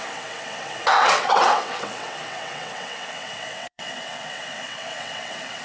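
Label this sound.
spoon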